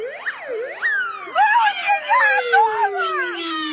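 A siren giving a fast rising-and-falling yelp about twice a second, then winding down in one long falling tone. Loud raised voices sound over the middle of it.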